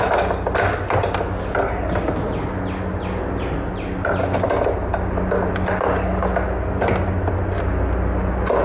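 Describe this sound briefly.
Irregular clicks and knocks of a plastic battery hold-down clamp being fumbled into place over golf-cart batteries and hooked onto its metal rod. The clicks come in two clusters.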